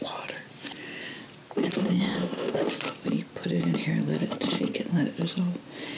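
Soft-spoken woman talking in a low, close voice from about one and a half seconds in. Before that, quiet rustling and small clicks as a small saline packet is handled.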